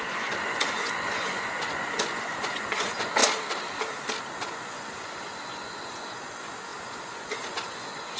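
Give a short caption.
Steady hiss of a camp stove burner under a simmering hot-pot, with scattered sharp clinks of chopsticks and utensils against a metal bowl and pot while eating.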